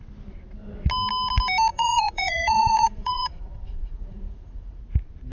16.02.2009 14:00 billiges mcdonalds werbegeschenk / cheap mcdonalds giveaway
Berlin, Deutschland, February 2009